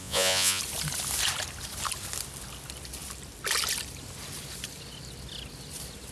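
Hands sloshing and splashing faintly in shallow muddy water while groping through the mud for fish by hand, with two louder splashes, about half a second in and near four seconds in, and a few softer ones between.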